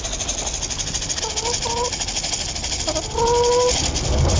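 Backyard hens calling: two short calls about one and a half seconds in, then a longer, louder drawn-out call near the end.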